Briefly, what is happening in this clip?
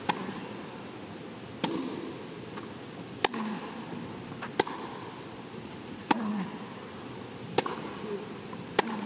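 Tennis rally on a grass court.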